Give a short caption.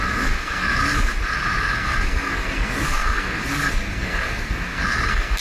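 Small watercraft engine running hard in rough water, its pitch rising and falling over and over as the craft rides the swells, with wind rumble on the microphone.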